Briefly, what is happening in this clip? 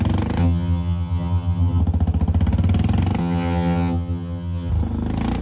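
Royal Enfield Bullet 350's single-cylinder engine running loud with no silencer fitted, its exhaust coming straight out of the open header pipe.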